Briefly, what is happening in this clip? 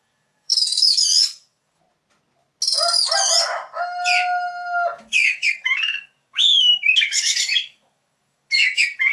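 Oriental magpie-robin (kacer) singing.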